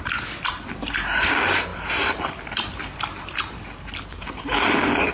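A person chewing and biting food pulled off a skewer, close to the microphone: a string of short, sharp crunchy clicks with two longer, wetter chewing stretches, about a second in and near the end.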